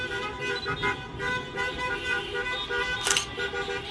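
Car horns honking in short repeated blasts, several overlapping, the street honking of a football victory celebration. A brief loud burst of noise stands out about three seconds in.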